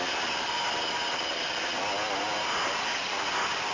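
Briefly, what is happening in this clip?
Off-road motorcycle engine running hard along a wooded trail, its pitch rising and falling as the throttle is worked on and off.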